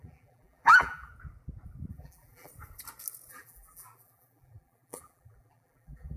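A dog barks once, loud and short, about half a second in, during a fence-line chase between two dogs. A much shorter sharp sound follows about four seconds later, with low scuffling noises in between.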